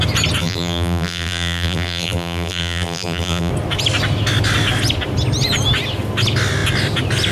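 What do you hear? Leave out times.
Small birds chirping over and over in short, high calls, several overlapping, over a steady low hum.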